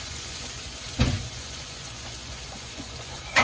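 Squid, pork and vegetables sizzling steadily in a frying pan, with a single knock about a second in and a few sharp clicks near the end.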